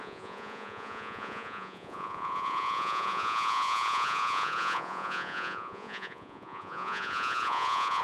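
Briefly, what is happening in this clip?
Drift car sliding: tyres squealing in about five long stretches while the engine revs up and down between and under them, heard from a camera mounted on the car.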